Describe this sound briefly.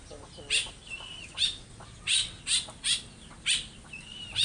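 Stilts calling: short, sharp calls repeated irregularly, often in quick runs of two to four, with brief lulls between runs.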